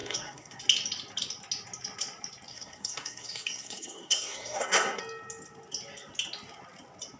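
Batter-coated pui (Malabar spinach) leaf fritter deep-frying in hot oil in an aluminium kadai, sizzling steadily with many small crackles and pops.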